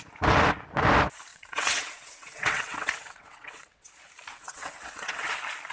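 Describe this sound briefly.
Coffee-tree branches and leaves rustling and shaking.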